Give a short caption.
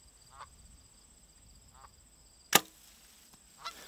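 Canada geese give a few soft, short calls.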